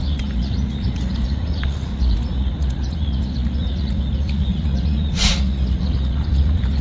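Outdoor background noise: a steady low rumble with faint, short high chirps scattered through it, and one sharp click about five and a half seconds in.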